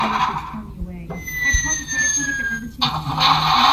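Indistinct voice sounds with no clear words. A thin, faint high tone glides slightly downward in the middle.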